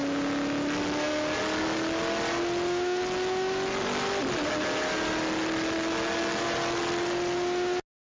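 Honda S2000 race car's F20C four-cylinder engine accelerating, heard from inside the cabin, its pitch climbing steadily. A quick upshift comes about four seconds in, then the pitch climbs again until the sound cuts out suddenly near the end.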